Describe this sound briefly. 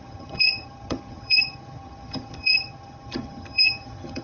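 Fike fire alarm control panel's keypad beeping as its buttons are pressed one after another during a keyboard test.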